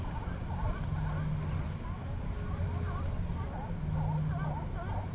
Sonoma, CA, USA - Bodega Bay, Ca
Bouy, California sea lions in a distance and boats entering mouth of Bodega Bay ...Sunday trip with Bara K.